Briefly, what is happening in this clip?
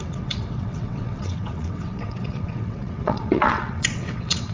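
Close-up eating sounds of roast duck being bitten and chewed, with scattered small crunches and clicks over a steady low hum.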